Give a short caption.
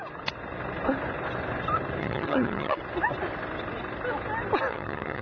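A Suzuki 4x4's engine running steadily as it keeps driving off-road with grip. Short high sounds that slide up and down in pitch come over it about half a dozen times.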